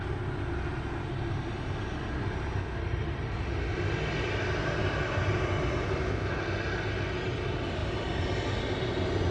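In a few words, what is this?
jet engine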